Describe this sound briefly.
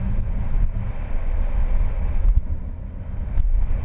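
Wind rumbling on a helmet-mounted camera's microphone and mountain-bike tyres rolling over a dry dirt and gravel trail during a downhill descent.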